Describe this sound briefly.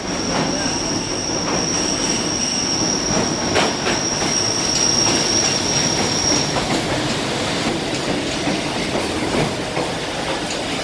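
Vietnam Railways passenger coaches rolling slowly alongside a station platform, a steady rumble and clatter of wheels on rail.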